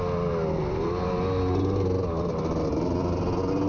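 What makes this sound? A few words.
ATV engine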